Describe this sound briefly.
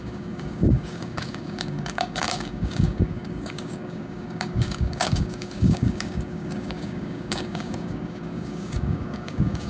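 Die-cut cardstock puppet pieces being handled, pressed out of their sheet and folded: irregular crisp rustles and clicks of stiff card.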